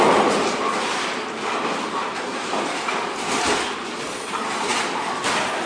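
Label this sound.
bowling ball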